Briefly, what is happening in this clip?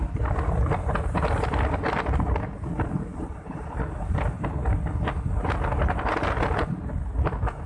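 Wind buffeting the phone's microphone: a loud, uneven rumble with crackles, over a faint steady hum.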